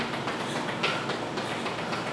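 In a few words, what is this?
footsteps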